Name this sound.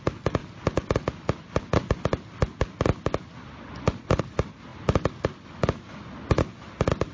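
fireworks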